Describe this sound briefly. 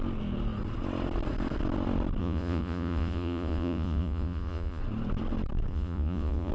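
Pit bike engine revving hard as it rides a dirt motocross track, the pitch repeatedly rising and falling as the rider opens and closes the throttle and changes gear.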